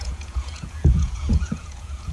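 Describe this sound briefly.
Wind rumbling on a bow-mounted camera's microphone on a plastic kayak, with water slapping the hull and irregular knocks.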